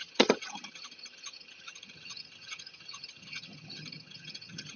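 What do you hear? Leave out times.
Handling sounds of a wooden base and a velvet-covered cardboard display stand being fitted together.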